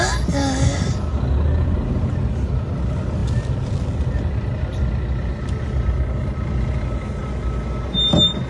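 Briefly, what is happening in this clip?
Deep engine rumble of a tanker lorry passing close by, slowly fading away.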